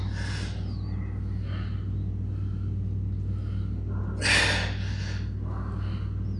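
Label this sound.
breathing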